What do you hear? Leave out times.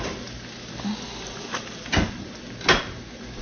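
Kitchen handling noise while flour-dredged turkey pieces are worked on a paper plate and laid into a pot on the stove: a few sharp knocks.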